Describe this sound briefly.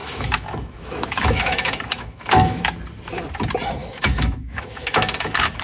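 Ratchet working a stubborn bolt loose on a car's front brake caliper: bursts of rapid clicking, metal-on-metal knocks.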